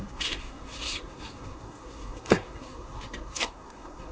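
Packaging being handled and pulled off a new bicycle: short rustles with a sharp click about two and a half seconds in.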